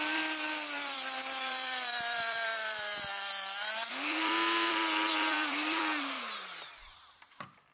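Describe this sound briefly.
Dremel rotary multitool at speed setting 8, its thin cut-off wheel grinding through a thick copper power cable held in a vise. The motor spins up to a steady high whine, its pitch sagging several times as the wheel bites under load.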